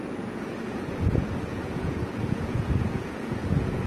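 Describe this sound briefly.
A spoon stirring and scraping chopped vegetable pieces around an aluminium pot over a steady hiss.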